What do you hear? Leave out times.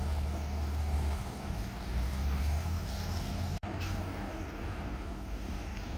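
Diesel engine of a Komatsu D41E crawler bulldozer working as it pushes soil.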